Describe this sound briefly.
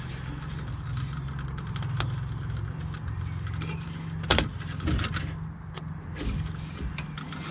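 Screwdriver tightening a worm-drive Jubilee hose clip on a fuel filter, the clip's screw clicking repeatedly as it is wound down to seal the hose.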